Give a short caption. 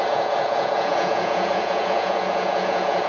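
Scale radio-controlled Komatsu WA600-6 model wheel loader's motors running with a steady whir as it holds the load and turns.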